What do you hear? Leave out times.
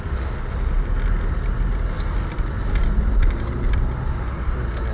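Steady road and engine noise of a moving car, heard from inside the cabin: a continuous low rumble with faint scattered ticks.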